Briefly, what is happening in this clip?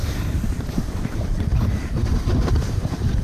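Toboggan runners sliding fast over packed snow, a continuous rushing rumble with occasional short knocks from bumps in the track, mixed with wind buffeting the microphone.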